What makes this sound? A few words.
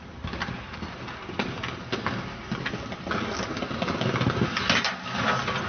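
inline skates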